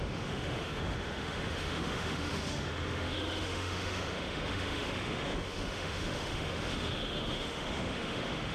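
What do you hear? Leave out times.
Yamaha Factor 125's single-cylinder four-stroke engine running steadily as the motorcycle rides along in traffic, under a constant rush of wind and road noise on the microphone.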